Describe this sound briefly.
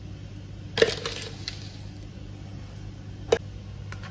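A metal spoon scooping sugar from a plastic jar and tapping against a metal measuring cup: a few short scrapes and clinks.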